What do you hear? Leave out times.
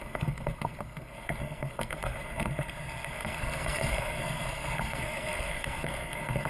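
BMW F650GS Dakar's single-cylinder engine running steadily at low speed off-road, with frequent irregular knocks and rattles as the bike jolts over a rough track.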